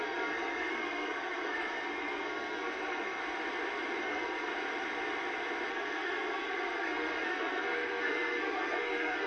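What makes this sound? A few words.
CB radio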